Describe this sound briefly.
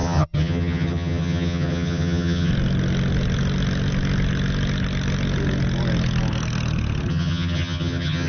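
Large piston aero engine of a WW2 warbird running steadily at low power.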